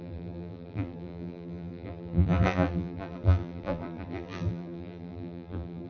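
Cardboard box rustling, scraping and knocking as a kitten scrabbles and claws at its flaps, in a cluster of quick scratchy knocks and soft thuds about two and a half to five seconds in, with a lone click either side.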